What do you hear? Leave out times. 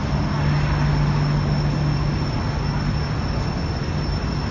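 City street traffic: car engines and tyre noise.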